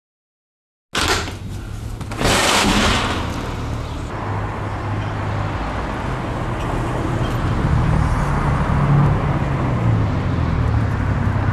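About a second of silence, then street traffic: a car passes about two and a half seconds in, the loudest moment, and a steady low rumble of traffic and street noise goes on after it.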